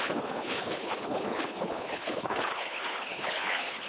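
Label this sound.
wind and snow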